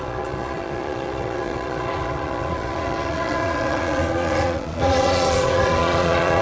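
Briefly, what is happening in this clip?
Nathan Airchime K5HL five-chime locomotive horns on GE locomotives sounding a series of long blasts, one short blast and long blasts. One blast drops in pitch as the locomotive passes. The pattern is typical of the long-long-short-long grade-crossing signal.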